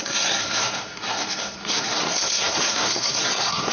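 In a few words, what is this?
pebbles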